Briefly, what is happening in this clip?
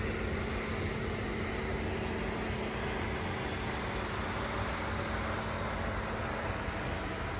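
Steady motor-vehicle noise, engines and traffic running with a low, even hum.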